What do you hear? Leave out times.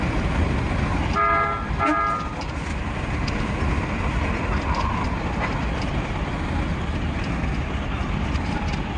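Odakyu 5000 series electric train running on the line, its steady rumble heard from the driver's cab.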